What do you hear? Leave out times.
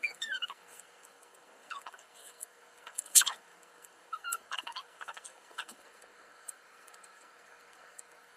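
A child's high-pitched squeaks and screeches, imitating a pterodactyl's calls, in short sliding cries.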